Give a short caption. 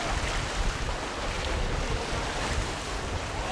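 Choppy sea water sloshing and lapping around an inflatable kayak, with wind gusting on the microphone as an uneven low rumble.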